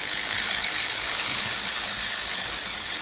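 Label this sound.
model train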